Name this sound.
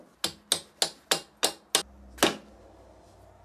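hammer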